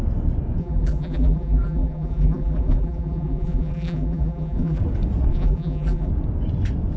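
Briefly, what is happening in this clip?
Steady low roar inside the cabin of an Airbus A350-900 during descent: noise from its Rolls-Royce Trent XWB engines and the air rushing past the fuselage.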